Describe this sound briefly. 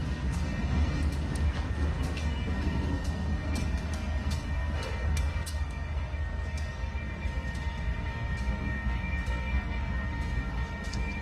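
Diesel locomotive's air horn sounding for a grade crossing: a long blast, a short one and another long one, each a chord of steady notes.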